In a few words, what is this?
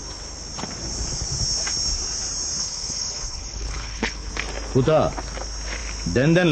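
insects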